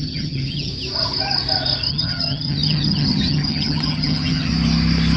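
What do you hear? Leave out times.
An insect chirring in a steady, high, pulsing trill, with scattered short bird chirps.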